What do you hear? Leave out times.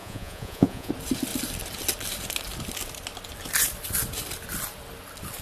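Potato chips crunching as several people chew them fast, a continual run of crisp crackles and clicks.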